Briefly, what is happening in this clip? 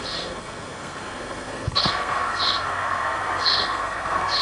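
A bird chirping outdoors.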